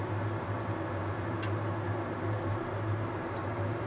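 Steady low mechanical hum over a rushing noise, with a faint click about one and a half seconds in.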